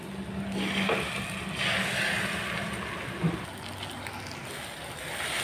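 Food frying and sizzling in a frying pan on a gas stove, with a few sharp clicks of utensils against the pan.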